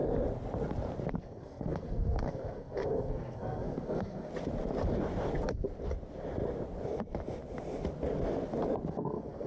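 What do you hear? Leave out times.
Footsteps on a rocky trail covered in dry leaves, with rustling and handling noise on the microphone and a few sharp clicks.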